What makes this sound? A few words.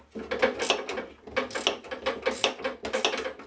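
ratchet wrench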